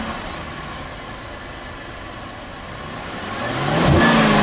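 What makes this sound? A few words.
car engine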